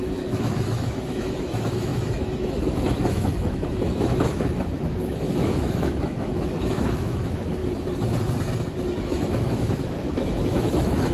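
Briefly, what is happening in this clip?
Freight train cars of tank cars and boxcars rolling past close by: a steady rumble of steel wheels on rail, with repeated clicking as the wheels cross rail joints and a faint steady tone over it.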